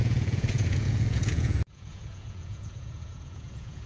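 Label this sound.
locomotive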